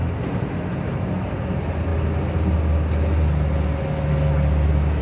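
Hino tanker truck's diesel engine pulling under load up a steep hairpin, a low rumble that grows louder from about halfway through as the truck comes closer.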